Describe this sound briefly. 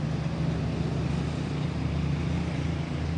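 A steady low hum of a running engine, even in level throughout.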